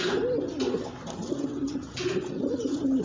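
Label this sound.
pigeon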